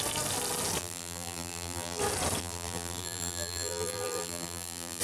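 Chicken pieces sizzling in oil on a large flat iron griddle, a steady hiss, with busy street noise around it. A short ringing tone sounds for about a second and a half a little past the middle.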